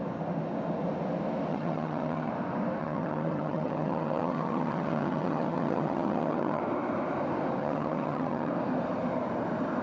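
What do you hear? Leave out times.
Four PS-90A turbofan engines of an Ilyushin Il-76TD-90VD at take-off power on the take-off roll.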